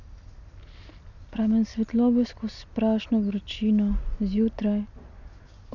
poems garden, Via Pasquale Besenghi, Trieste, Italy - reading poem